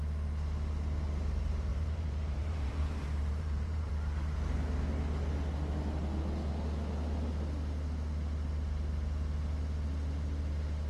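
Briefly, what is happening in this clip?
A steady, low, engine-like drone.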